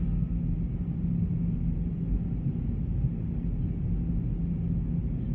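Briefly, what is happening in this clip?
Steady low rumble of engine and airflow noise inside a jet airliner's cabin during the descent on approach to landing.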